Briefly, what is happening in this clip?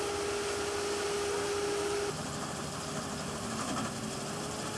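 Combine harvester running as it cuts barley: a steady mechanical drone with a held whine that wavers slightly.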